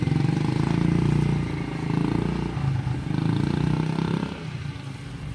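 Quad bike (ATV) engine running close by with a rapid pulsing exhaust, loud for most of the stretch and dropping off near the end.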